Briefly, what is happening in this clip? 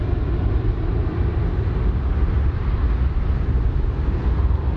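Four-engine jet airliner climbing away, its engines running at takeoff power: a steady deep rumble under a rushing jet noise.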